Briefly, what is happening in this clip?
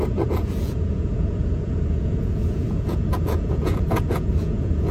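A coin scraping the coating off a scratch-off lottery ticket in repeated spells of quick strokes, over a steady low rumble.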